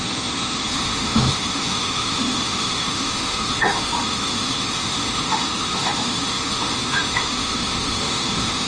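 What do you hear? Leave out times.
Band sawmill running without cutting: a steady hiss.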